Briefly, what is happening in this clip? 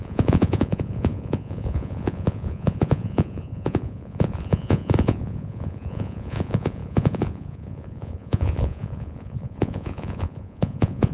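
Fireworks display going off, a rapid stream of sharp bangs and crackles from aerial shells bursting, coming in flurries with short lulls between.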